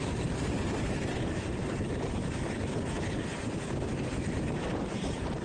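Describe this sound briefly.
Steady road-traffic noise heard from a moving vehicle on a highway: a continuous engine and tyre rumble with no sharp events.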